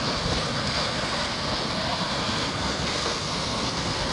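Hot mud pot boiling, giving a steady churning, bubbling noise.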